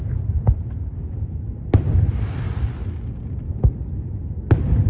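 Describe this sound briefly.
Aerial fireworks shells bursting: about half a dozen sharp bangs at uneven intervals, with a low rumble between them.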